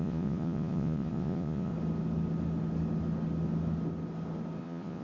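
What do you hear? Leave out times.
Boat engine running steadily: a loud, constant low drone with a strong steady hum.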